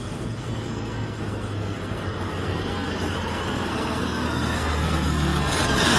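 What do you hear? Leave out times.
An air-cooled VW Beetle engine running as the car drives, growing louder.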